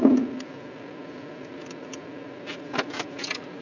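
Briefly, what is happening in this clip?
Scattered light metallic clicks and taps of a hand tool on the bolts of an alternator bracket on a Ford Zetec engine as the bolts are nipped up.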